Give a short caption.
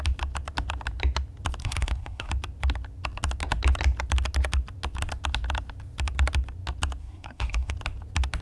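Continuous fast typing on a Keychron K6 Pro mechanical keyboard with Keychron Red linear switches and PBT double-shot OSA-profile keycaps.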